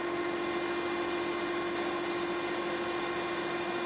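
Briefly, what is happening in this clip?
Okamoto 12 x 24 surface grinder running, its motors giving a steady whirring hum with a held tone.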